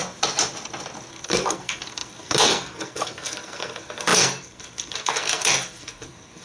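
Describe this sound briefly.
Plastic back cover of a Dell Inspiron 2320 all-in-one being prised off by hand.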